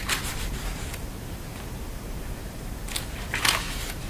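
Paper pages of a paperback book being handled and turned: crisp rustles about a third of a second in and again near the end.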